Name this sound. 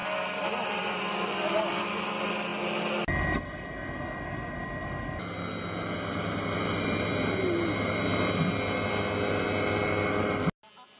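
hexacopter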